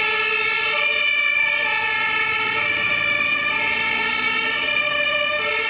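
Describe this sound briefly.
Two-tone German emergency sirens (Martinshorn) on several passing fire engines, each sounding alternating high and low tones, the sets overlapping out of step.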